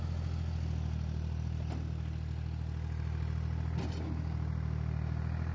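Ford 3000 tractor's three-cylinder engine running steadily while its front loader works snow, with one brief clank about three and a half seconds in.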